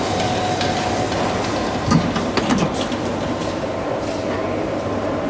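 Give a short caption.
IGV hydraulic elevator running with the car in motion: a steady mechanical hum.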